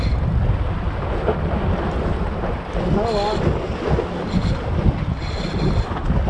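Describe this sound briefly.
Wind buffeting the microphone and sea waves washing against a concrete breakwater. Several short high-pitched buzzes come through it.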